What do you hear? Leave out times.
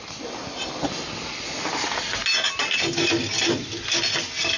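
Steel firing shovel scraping and clinking against the grate and firebox mouth of a one-foot gauge steam locomotive as hot ash and embers are shoveled out of the fire.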